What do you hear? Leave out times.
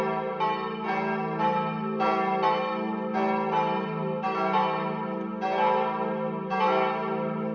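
Several church bells pealing together, their strokes overlapping in a continuous ringing that starts abruptly.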